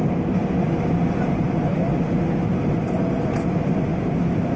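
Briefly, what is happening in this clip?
Steady cabin noise inside an Airbus A320 airliner: an even low rumble of engines and airflow with a faint steady hum, and a few light clicks.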